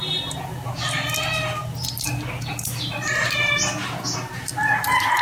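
Roosters crowing in the background: drawn-out calls about one and a half seconds in, about three and a half seconds in and again near the end, over a low steady hum with scattered small clicks.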